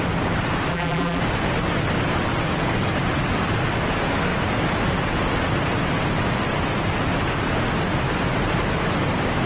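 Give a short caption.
Steady rushing noise from a fast-moving boat, its wake churning white water, with heavy wind on the microphone.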